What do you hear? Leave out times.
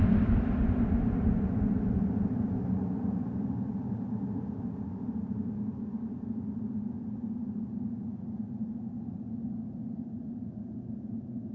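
Low rumbling drone.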